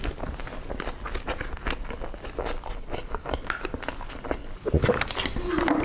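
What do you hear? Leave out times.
Close-miked eating of soft crepe rolls: bites and chewing, with irregular mouth clicks throughout.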